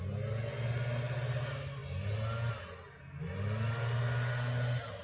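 A motor vehicle's engine running loudly, its pitch rising and then holding about three seconds in, as when accelerating. It fades briefly near the end.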